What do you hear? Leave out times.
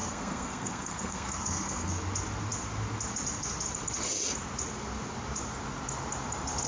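Small birds chirping in quick, short, high notes throughout, over faint outdoor background noise.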